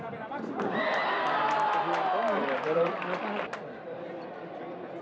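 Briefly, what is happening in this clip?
Live pitch-side sound of an amateur football match: players and spectators shouting and calling over a steady outdoor background.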